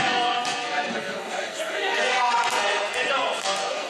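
Several voices talking and calling in an echoing sports hall, with a few short knocks of balls hitting the floor.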